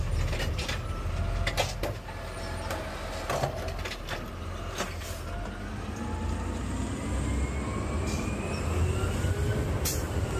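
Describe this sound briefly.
Garbage truck heard from inside the cab while driving: a steady low engine rumble with a whine that rises as the truck picks up speed and falls as it slows toward the next carts. Scattered clicks and rattles run through it.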